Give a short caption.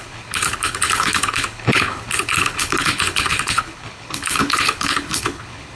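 Typing on a computer keyboard: runs of rapid keystrokes broken by short pauses.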